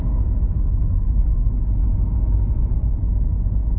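Car running along a lane, heard from inside the cabin through a dashboard-mounted camera: a steady low rumble of engine and road noise.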